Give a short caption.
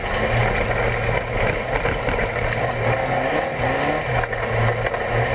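Mercedes-Benz Supernasjonal rallycross car's engine at race speed, heard from inside the cabin, revving up and falling away over and over through corners and gear changes, with a few brief dips in level.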